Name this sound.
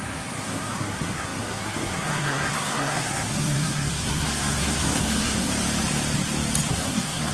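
road vehicle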